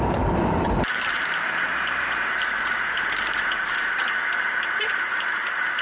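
A louder, dense noise stops abruptly about half a second in. Then comes a quiet dashcam recording from inside a car: a faint steady high whine with scattered small clicks and rattles.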